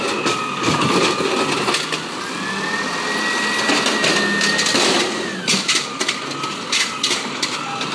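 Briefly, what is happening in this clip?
Automated side-loading garbage truck working its cart-lifting arm: the engine revs up and down again and again, with a whine that rises and falls in pitch, among sharp clanks and bangs from the arm and the carts.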